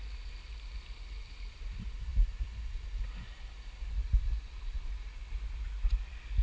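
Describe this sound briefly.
Low, steady rumble from a Onewheel rolling on a dirt and gravel trail.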